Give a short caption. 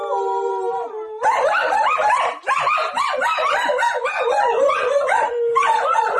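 Several Samoyeds howling together in overlapping, wavering howls.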